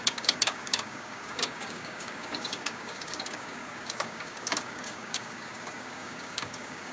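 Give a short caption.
Thunder rumbling through a closed window.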